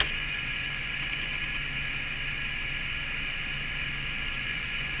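Steady background hiss with a low hum, broken by two short light clicks, one just after the start and one near the end, as the nitinol wire is handled against the plastic water cups.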